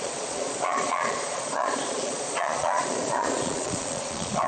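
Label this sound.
animal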